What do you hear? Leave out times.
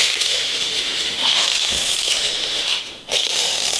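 Die-cast Hot Wheels toy cars pushed hard across a hard floor, one after another.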